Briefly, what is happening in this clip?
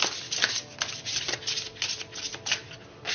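A deck of tarot cards being shuffled by hand.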